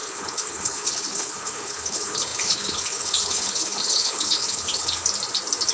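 Bottle-gourd (lauki) pakoras frying in hot oil in a steel kadai: a steady sizzle with many small crackles.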